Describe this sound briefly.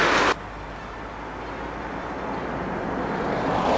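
Cars passing on a road, a rush of tyre and engine noise.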